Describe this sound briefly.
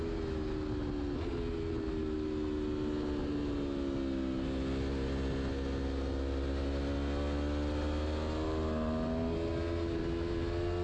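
Aprilia Tuono V4 1100 Factory's V4 engine pulling through a run of curves, its pitch rising and falling as the throttle opens and closes, with a few sudden jumps in pitch at gear changes. Wind rumble on the microphone runs underneath.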